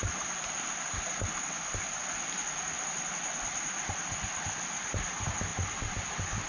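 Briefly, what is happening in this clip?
A steady, high-pitched chorus of forest insects, with a few soft low thumps scattered through it.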